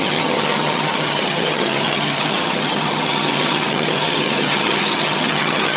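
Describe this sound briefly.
Steady roar of glassworks gas burners and furnaces, an even rushing noise with faint steady hums under it.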